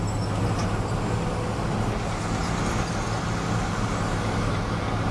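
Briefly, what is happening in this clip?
Heavy diesel engines run at a steady low drone, with road traffic passing close by.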